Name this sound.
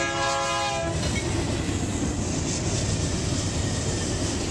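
freight train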